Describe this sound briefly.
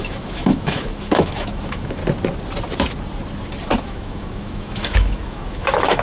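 A cardboard box being opened and unpacked by hand: flaps and packing rustling, with scattered knocks and clinks as hard cast-resin orgonite pieces are lifted out and set down on wooden decking.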